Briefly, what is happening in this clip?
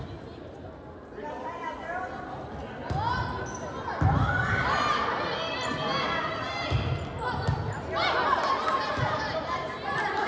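Volleyball play in a gymnasium hall: the ball struck and hitting the floor, with players calling out and spectators shouting and cheering, all with the hall's echo.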